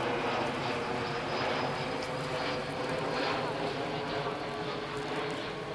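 Narrow-gauge steam train's passenger carriages rolling past on the rails, a steady rumble that slowly fades as the train moves away.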